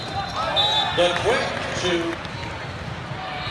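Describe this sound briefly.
Indoor volleyball in a large, echoing hall: sharp ball hits and bounces over a constant background of players' calls and onlookers' chatter.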